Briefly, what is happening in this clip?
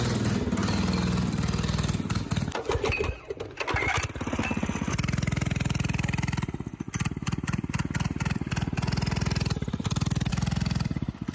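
Small mini bike engine running at changing revs through several short riding clips.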